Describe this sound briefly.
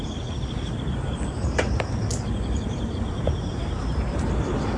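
Outdoor ambience: an insect trills at a steady high pitch in long stretches that start and stop several times.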